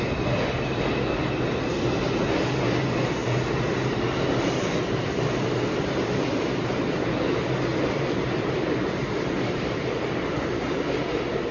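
New York City Subway 2 train, R142 cars, pulling out of an underground station and picking up speed, with a steady loud rumble and clatter of wheels on rail.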